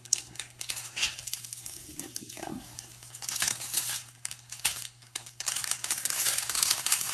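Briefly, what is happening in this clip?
Clear plastic protective film being peeled off a diamond painting canvas, crinkling and crackling as it pulls away from the adhesive.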